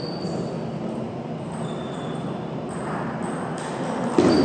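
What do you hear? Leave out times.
Table tennis rally in a reverberant hall: the plastic ball clicks off the rubber bats and the table in quick, irregular succession, each hit a short, high ping.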